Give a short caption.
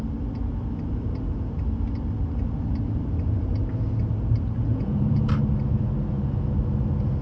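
Volkswagen Touareg's V10 TDI diesel engine running from inside the cabin, mostly at idle.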